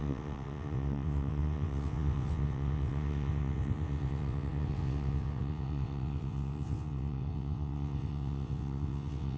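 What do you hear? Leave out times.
Combine harvester running steadily as it cuts wheat, a low engine hum.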